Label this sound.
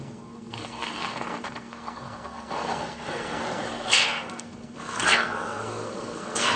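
adhesive can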